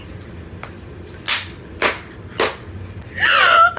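Three sharp hand smacks, evenly spaced about half a second apart, followed near the end by a short breathy laugh.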